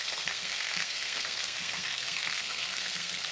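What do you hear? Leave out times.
Flour-dredged pork chops frying in hot oil in a stainless steel skillet.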